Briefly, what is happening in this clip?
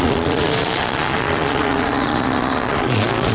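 Mega truck's engine at high revs, running hard under full load as the truck climbs a snowy hill with its tyres spinning through the snow.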